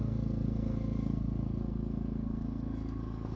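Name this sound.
engine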